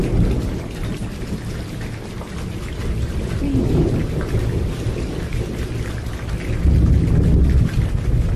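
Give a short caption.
Heavy rain falling steadily.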